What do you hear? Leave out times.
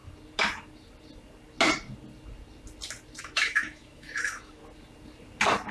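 Eggs being cracked against the rim of a plastic blender jar and broken in: about eight sharp knocks spread out, with smaller clicks and crackles of shell between them.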